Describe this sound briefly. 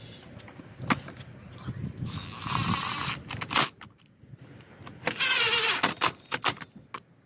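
Cordless impact driver running in several short bursts, driving in the screws that hold down a plastic air filter housing lid, with clicks and knocks of the plastic lid and tool between the bursts.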